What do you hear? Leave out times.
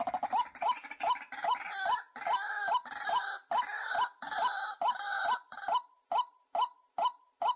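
White-breasted waterhen calls from a bird-lure recording.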